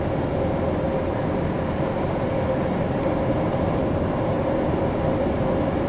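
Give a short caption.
A car driving at steady speed through a road tunnel: steady engine and tyre noise from inside the car, with a constant hum held throughout.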